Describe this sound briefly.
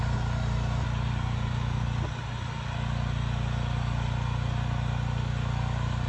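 Petrol engine of a ProGARDEN Campo U14e two-wheel tractor running steadily.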